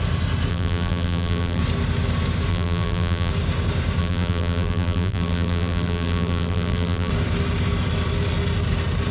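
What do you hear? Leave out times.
Engine-driven welding machine running steadily under load.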